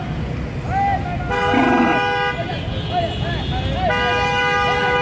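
Vehicle horns honking in street traffic: a steady blast of about a second, then a longer one of nearly two seconds, over traffic noise.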